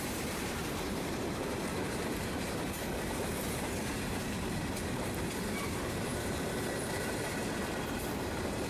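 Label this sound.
freight train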